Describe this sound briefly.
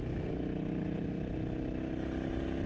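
KTM 1290 Super Adventure S's V-twin engine through a Remus 8 exhaust, heard on board while riding. The engine note climbs in pitch, breaks off and climbs again a few times.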